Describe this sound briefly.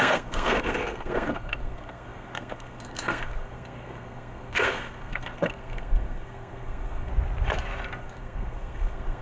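Shovel scraping and scooping concrete mix in a metal wheelbarrow and dumping it around a fence post to pack it.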